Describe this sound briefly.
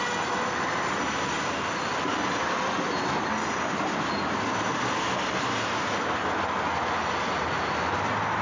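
Freight cars of a passing train rolling by with a steady rumble and wheel clatter.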